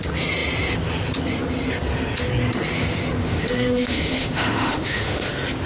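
Wooden skewers being pushed through small whole fish and handled against rock: short scraping rustles and scattered small clicks and taps.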